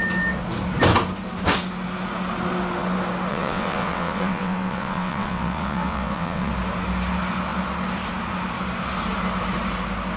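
Tram's door-warning beeps end and its doors shut with two loud knocks about half a second in. A steady electric hum follows, with a low rumble growing from about four and a half seconds in.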